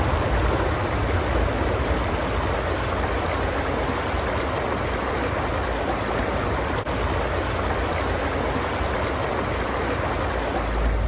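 Shallow woodland stream running over a stony bed and small riffles: a steady rushing babble. Near the end the water sound drops away and a low rumble comes in.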